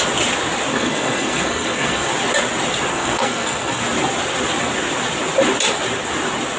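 Metal spoon clinking against a ceramic plate while scooping up rice: a scattering of short, sharp clicks, several in quick succession at the start and again near the end.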